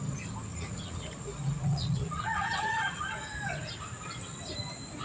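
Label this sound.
rooster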